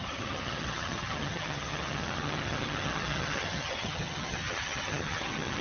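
Several robot vacuums (iRobot Roombas and a eufy) running together, a steady whirring hiss from their suction motors and brushes.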